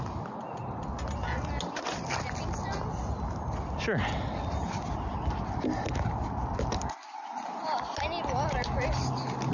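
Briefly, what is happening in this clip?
Wind rumbling on the microphone of a camera carried on a moving bicycle, with small rattles of the bike.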